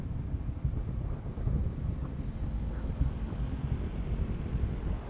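Low, gusting rumble of wind buffeting the camera microphone, mixed with vehicle or road noise.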